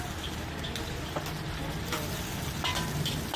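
Hot oil sizzling in a large wok as sliced onions fry. In the last second or so, a metal ladle stirring them clanks against the wok several times with a short ring.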